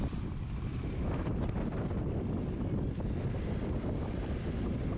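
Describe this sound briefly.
Motorcycle engine and wind buffeting on the rider's camera while riding a gravel track.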